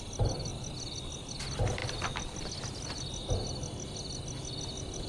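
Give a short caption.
Crickets chirping in a steady, evenly pulsing rhythm, with a few soft knocks and rustles in between.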